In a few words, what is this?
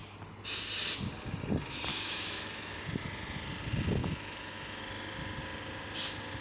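electric train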